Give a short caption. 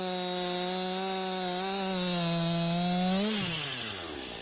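STIHL MS261 chainsaw's 50 cc two-stroke engine bucking a log.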